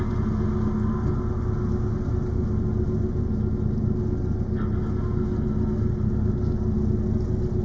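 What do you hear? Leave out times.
The icebreaker sightseeing ship's engines run with a steady low drone and hum as it pushes through drift ice. Now and then come faint short scrapes and creaks, which are likely ice floes rubbing against the hull.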